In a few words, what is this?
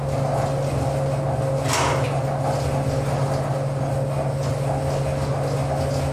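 transfer switch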